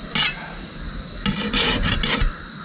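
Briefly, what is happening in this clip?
Knife cutting raw chicken into small pieces on a stainless steel plate: irregular bunches of short scraping, clicking strokes as the blade goes through the meat and meets the metal.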